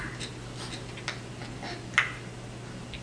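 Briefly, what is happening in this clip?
A baby making sharp clicking sounds with his tongue.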